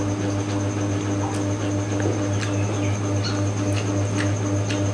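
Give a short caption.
A person slurping and chewing noodles, with small wet mouth smacks and clicks. Underneath are a steady low hum and a faint, high, steady tone.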